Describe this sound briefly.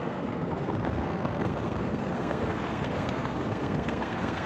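Wind rush buffeting the microphone over the steady tyre and road noise of a car driving along a highway.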